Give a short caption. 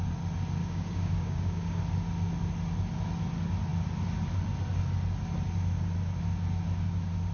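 Fishing boat's engine running steadily under way, a deep constant hum.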